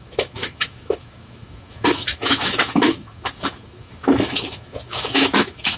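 Rummaging through a drawer of cards: irregular rustling, scraping and knocks of things being shifted about, in two busier spells separated by a short pause.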